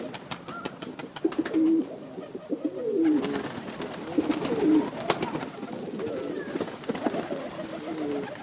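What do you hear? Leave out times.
A flock of Macedonian Dunek pigeons cooing continuously, many birds overlapping. Scattered sharp clicks come through.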